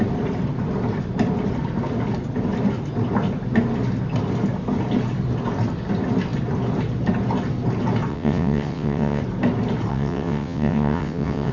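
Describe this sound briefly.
Electrolux LM08A top-loading washing machine running a wash with water and clothes sloshing in the tub around the agitator. It makes a steady churning noise with small irregular splashes throughout.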